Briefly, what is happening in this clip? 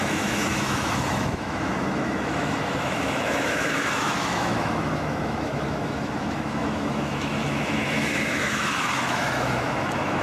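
Road traffic: cars, pickups and trucks driving past one after another, engines running and tyres on the road. Several pass-bys fall in pitch as vehicles go by.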